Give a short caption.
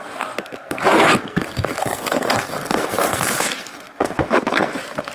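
Plastic shrink wrap being torn and crumpled off a sealed trading-card hobby box.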